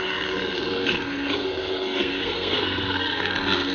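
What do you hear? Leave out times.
Golden Harvest V3 lightsaber soundboard playing the steady electric hum of a lit blade through the hilt's small speaker, swelling and wavering a little as the hilt is turned.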